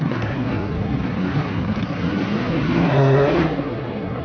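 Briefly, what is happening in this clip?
Monster truck engines running and revving across a stadium dirt track.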